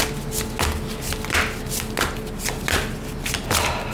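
A deck of spirit animal cards being shuffled by hand: quiet, irregular sliding and tapping of the cards, with about six short, sharper clicks spread through the shuffle.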